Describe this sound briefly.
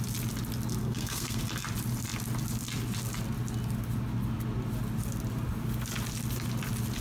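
Powdery balls being crushed and crumbled by hand: dry crunching and crackling as the packed powder breaks into chunks and loose powder is squeezed between the fingers, heavier in a few bursts, over a steady low hum.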